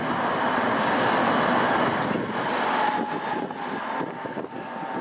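Tram running along street rails, heard from inside the car: a steady rumble of wheels and motor, with a thin high whine that fades about halfway through as the sound eases a little.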